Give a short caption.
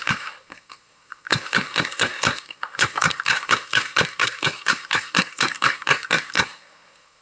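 Mud-caked toy model Jeep scraped back and forth along an old rubber tyre.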